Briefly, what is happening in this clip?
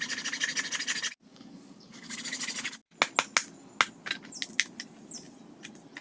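Hacksaw cutting through green bamboo tubes: several spells of rapid back-and-forth rasping strokes, each breaking off abruptly, with lighter scrapes and knocks between them.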